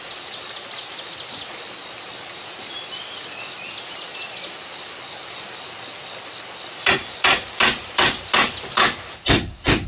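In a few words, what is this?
hammer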